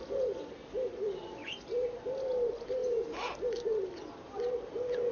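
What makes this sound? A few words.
dove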